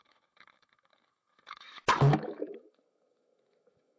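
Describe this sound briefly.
Clattering and scraping at the sea surface.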